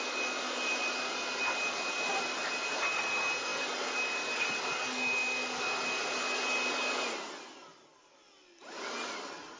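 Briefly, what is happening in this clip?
KIMO QM6001 cordless blower running: a high motor whine over rushing air, rising in pitch each time the trigger is pulled.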